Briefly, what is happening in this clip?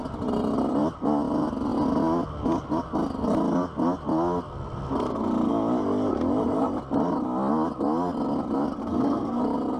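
Yamaha YZ125's single-cylinder two-stroke engine revving hard while being ridden, its pitch rising and falling with the throttle and dropping away briefly several times as the throttle is shut off and opened again.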